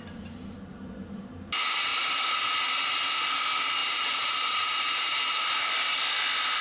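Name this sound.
milling machine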